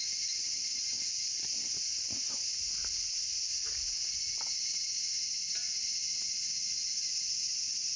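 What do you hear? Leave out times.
Loud, steady, high-pitched chorus of insects that runs on without a break.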